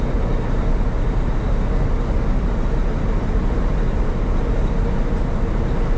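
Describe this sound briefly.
Semi truck cruising at highway speed, heard from inside the cab: a steady drone of engine and tyre and road noise with a faint steady hum.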